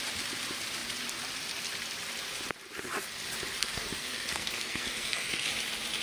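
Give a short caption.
Z scale model diesel locomotives (Micro-Trains Line / American Z Line) running a freight train around the layout: a steady faint hiss of tiny motors and wheels on the rails, with a low steady hum underneath.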